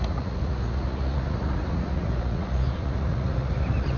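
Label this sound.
cicada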